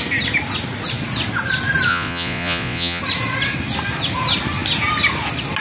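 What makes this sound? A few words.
chick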